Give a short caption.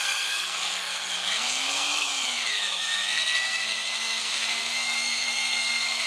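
Electric drill with a twist bit boring through a flat steel bar.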